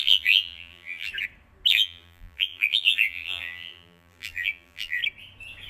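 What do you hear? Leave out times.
Caged red-whiskered bulbul singing: bursts of quick, bright whistled phrases, one after another with brief pauses between them.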